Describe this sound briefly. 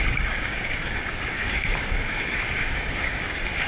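Kayak paddle blades dipping and splashing with each stroke over a steady rush of river water along the hull, heard through a helmet-mounted camera.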